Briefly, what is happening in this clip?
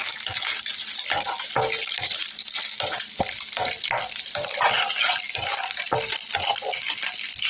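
Scrambled eggs sizzling in hot oil in a frying pan while a spatula stirs and scrapes through them in quick, irregular strokes.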